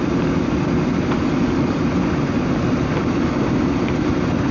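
Steady storm wind blowing over the microphone, a constant low rushing rumble.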